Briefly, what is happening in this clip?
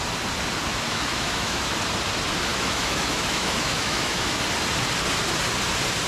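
Waterfall: a steady rush of falling water.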